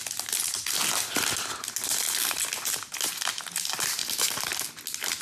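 Foil wrapper of a baseball card pack crinkling and tearing as it is ripped open by hand: a dense run of crackles, loudest near the end.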